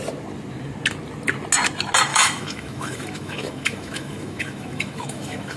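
Metal spoon clinking and scraping against a ceramic rice bowl while rice is scooped up. A cluster of sharp clinks comes about one and a half seconds in, with lighter taps after.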